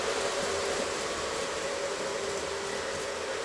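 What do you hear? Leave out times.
Model trains running on the layout: a steady rolling hiss of metal wheels on track with a steady motor hum.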